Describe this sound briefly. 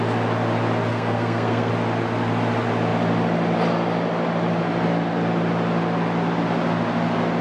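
A running machine makes a steady motor hum over an even rushing noise, with no pauses.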